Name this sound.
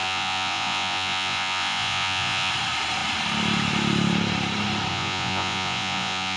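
band saw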